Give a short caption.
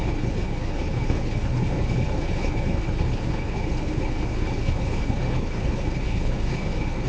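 Helicopter in flight, heard from inside the cabin: a steady deep drone with a thin high whine held at one pitch.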